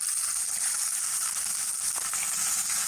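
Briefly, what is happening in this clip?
Freshly ground tomato, shallot and chilli paste sizzling steadily in hot coconut oil in a clay pot, with a few light clicks from a steel spoon stirring it.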